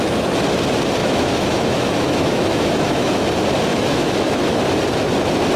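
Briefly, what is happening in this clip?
Skyranger microlight's engine and propeller running steadily in cruise, heard from on board, mixed with rushing wind noise on the microphone. The level stays even throughout.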